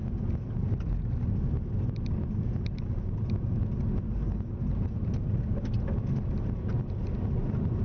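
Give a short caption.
A vehicle is driving along a rough, patched forest road. A steady, loud low rumble of tyres, wind and running gear is heard, with frequent small clicks and knocks from the road surface.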